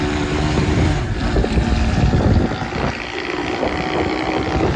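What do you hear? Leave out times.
Wind buffeting the microphone on a moving motorcycle, over the rumble of the running engine.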